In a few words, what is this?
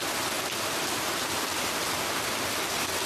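rain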